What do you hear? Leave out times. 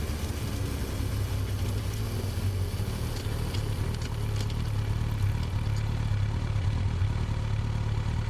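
Honda CB1000R's inline-four engine and exhaust running while the motorcycle is ridden, heard as a loud, steady low hum picked up by on-bike microphones.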